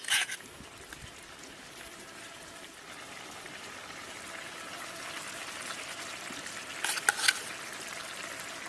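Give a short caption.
Egg curry simmering in a pan on a portable gas stove, a steady frying hiss. A knife clinks against a steel plate a few times as omelette pieces are cut and lifted in.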